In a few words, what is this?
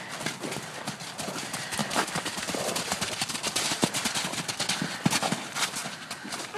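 horse hooves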